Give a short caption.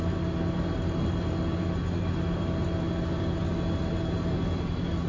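Scania L94UB city bus's engine droning steadily at an even pitch, with tyre and road noise, heard inside the passenger cabin while the bus cruises.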